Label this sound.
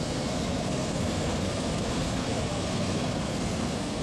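ocean waves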